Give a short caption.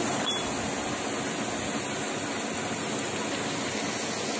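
Steady mechanical hum of a metal lathe running, with a few light clicks.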